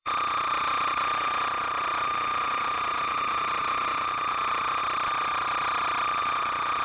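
A steady high-pitched whine with overtones over a bed of hiss, starting abruptly just after the beginning and holding at an even level.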